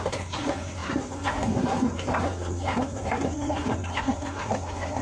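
A sow eating her feed: irregular short chomps and crunches, about two a second.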